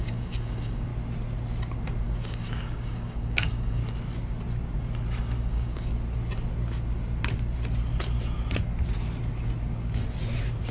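Trading cards being slid and flicked through the hands, faint scrapes and light clicks, over a steady low hum.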